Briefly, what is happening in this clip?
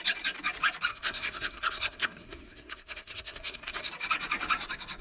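Screwdriver scraping and scratching rapidly inside the suspension-arm pivot of a Honda TRX 500 quad, working out the rust-bound old nylon bushing.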